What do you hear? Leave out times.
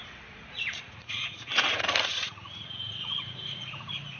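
Chickens clucking and crowing.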